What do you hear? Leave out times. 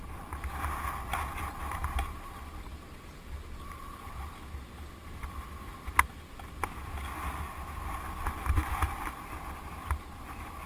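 Low wind rumble on a bike-mounted camera's microphone as a mountain bike rolls slowly over pavement.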